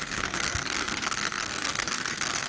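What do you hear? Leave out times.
Ground fountain firework spraying sparks: a steady loud hiss with fast, fine crackling throughout.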